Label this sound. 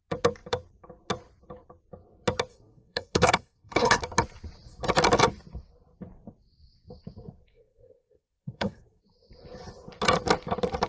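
knocking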